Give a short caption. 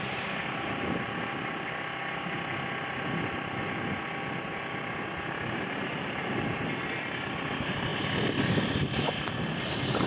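Motorcycle engine running steadily while riding along the road, heard from the pillion seat with wind noise on the microphone.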